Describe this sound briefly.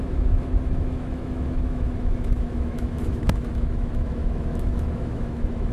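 Double-decker bus's diesel engine running under way, a heavy low rumble.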